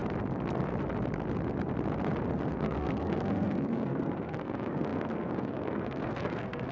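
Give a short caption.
Wind buffeting the microphone of a camera on a bicycle coasting fast down a paved hill: a loud, steady rushing noise.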